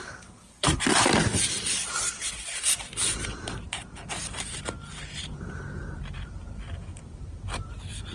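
Cardboard packaging being handled: a loud rustle and scrape about a second in as a small product carton is taken from the box, then lighter rubbing and a few small clicks as the carton is turned in the hands.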